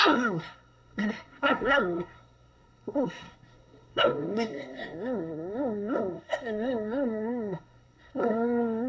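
Small Chihuahua-type dog howling: a few short yips, then long drawn-out howls whose pitch wobbles up and down.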